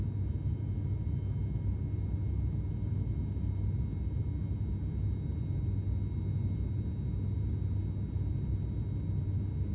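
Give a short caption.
ATR 72-600 turboprop engines and propellers heard from inside the cabin beside the propeller: a steady low drone with a faint high whine over it, unchanging throughout.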